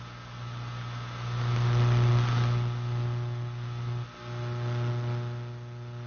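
Steady electrical hum or buzz from the sound system, a low drone with a string of higher overtones. It swells about one and a half seconds in and drops out for a moment about four seconds in.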